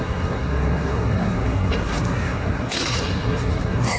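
A single sharp smack about three seconds in as a pitched baseball strikes the smart target board, over a steady low rumble of city traffic.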